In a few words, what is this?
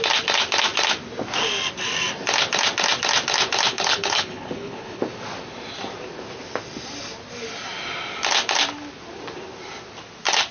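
camera shutter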